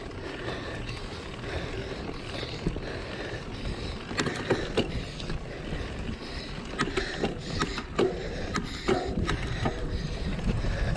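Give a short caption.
Mountain bike ridden off-road: a steady rumble of tyres and wind on the microphone.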